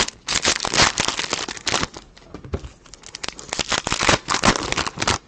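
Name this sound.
card pack wrapper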